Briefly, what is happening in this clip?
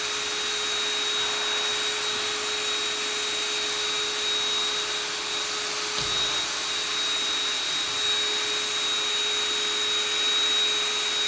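A SpaceVac high-reach pole vacuum runs steadily, a constant rushing hiss with a low steady hum and a high steady whine.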